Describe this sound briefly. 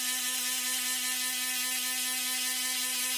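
Small handheld rotary tool (mini drill) running with a steady, even whine as its fine bit turns in a wetted stone bead held by hand, widening the bead's hole.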